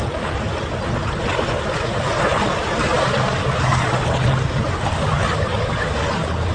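Steady harbour ambience of wind and water noise, with a low rumble underneath.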